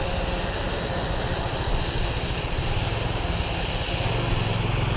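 Motorcycle engine running steadily on the move, under heavy wind rush on the microphone. The engine's hum grows stronger about three seconds in.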